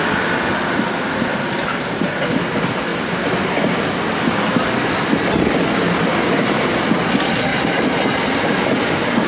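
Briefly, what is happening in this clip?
Metro-North M2 electric multiple-unit train rolling past close by, its wheels clacking over rail joints with some high wheel squeal.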